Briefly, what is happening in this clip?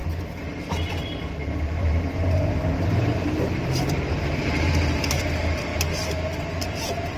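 Enamelled copper winding wire being worked by hand into the slots of a motor stator, with scattered small clicks and rustles.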